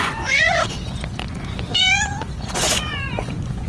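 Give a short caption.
Domestic cats meowing repeatedly, about six separate calls.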